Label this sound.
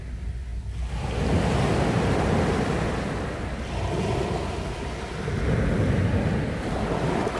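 sea waves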